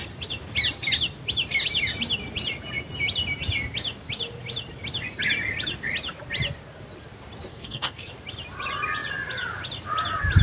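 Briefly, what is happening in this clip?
Songbirds chirping and twittering in quick runs of high notes.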